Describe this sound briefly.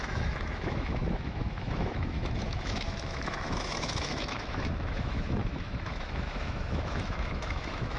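Wind buffeting the microphone of a mountain biker's point-of-view camera, over the rumble and crunch of bike tyres running fast over loose scree and gravel.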